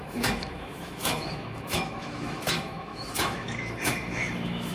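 Six sharp slaps at an even pace, about one every 0.7 seconds: something being beaten to knock the dust out during house dusting.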